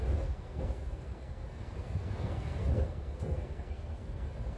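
BART legacy 1972 Rohr A-car running between stations, heard from inside the car: a loud, heavy low rumble that swells about half a second in and again around three seconds.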